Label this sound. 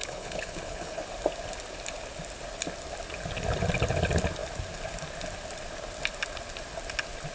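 background noise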